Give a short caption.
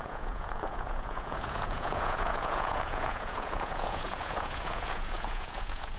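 Tyres of a first-generation Toyota Sequoia crunching over a gravel road: a dense, steady crackle over a low rumble.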